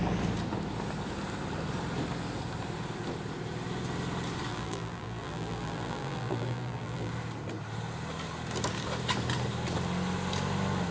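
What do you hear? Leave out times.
Argo eight-wheeled ATV's engine running as it drives over gravel, its pitch rising and falling with the throttle.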